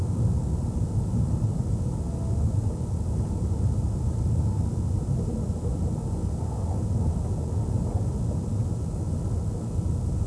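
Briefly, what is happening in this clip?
Steady low rumble of a Southern Pacific train's rear car rolling along the track, heard from inside the car.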